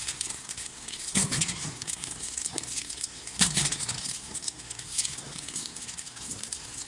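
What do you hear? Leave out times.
CB-680XWS flow-wrapping packing machine running, a steady mechanical rattle and clatter that swells louder a few times.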